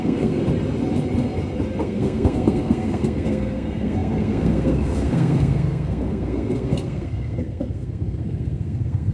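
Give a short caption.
Pangrango passenger train's coaches rolling past close by, wheels clattering over the rail joints.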